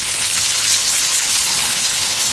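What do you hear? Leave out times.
Hot links and a tater tot, onion and bell pepper hash sizzling on a flat top griddle: a steady frying hiss with small crackles and pops.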